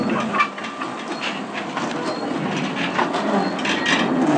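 Small 483 mm (19-inch) gauge steam train, a locomotive and one carriage, rolling slowly along the track. Its wheels give irregular clicks and knocks over the rail joints, the sharpest about half a second in.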